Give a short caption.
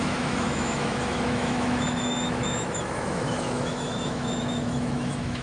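Fendt 716 tractor's engine running steadily under load while pulling a seed drill, with a held hum.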